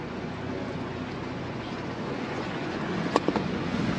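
Truck driving along a snow-covered road: steady tyre and road noise, growing slightly louder, with a sharp click or two about three and a half seconds in.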